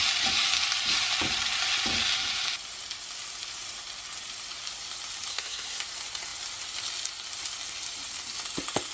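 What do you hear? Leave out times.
Sliced onions frying in olive oil in a nonstick pan.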